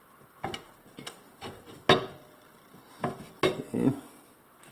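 Sharp metallic clinks and knocks as a pressure washer pump is worked onto the engine's crankshaft and seated against its mounting flange. There are about seven separate clinks, the loudest about two seconds in.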